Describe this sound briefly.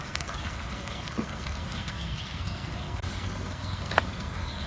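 Outdoor ambience.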